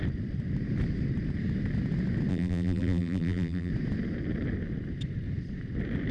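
Heavy wind rumble on a hat-mounted camera's microphone as a horse gallops over turf, with its hoofbeats under the wind and a few sharp clicks.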